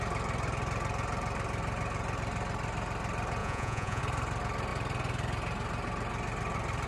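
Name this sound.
tractor engine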